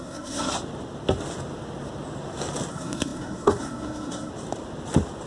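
Knife blade chopping into a wooden branch: three sharp knocks about a second and a half apart, the middle one loudest, with scraping and rustling between strokes.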